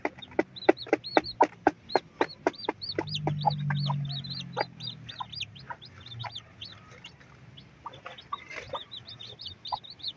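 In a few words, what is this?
chicks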